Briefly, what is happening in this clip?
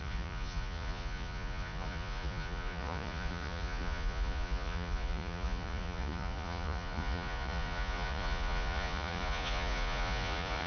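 Suzuki Jimny driving off-road.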